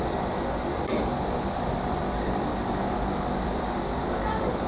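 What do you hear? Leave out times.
A steady high-pitched hiss.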